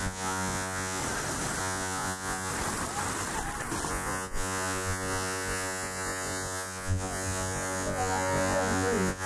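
Water from play jets spraying and raining down in a steady, loud hiss, with drops splashing close to the microphone. Voices come through faintly near the end.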